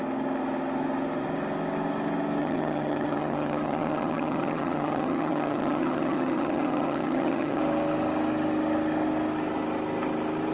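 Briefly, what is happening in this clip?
Bedini-style pulse motor spinning an AC generator, a steady machine hum and whir.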